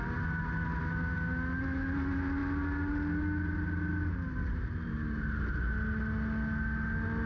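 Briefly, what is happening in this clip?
Legend race car's engine at race pace, heard from on board.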